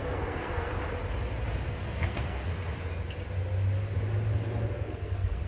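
Steady low rumble of wind on the microphone, with a faint wavering hum of honeybees around an open hive.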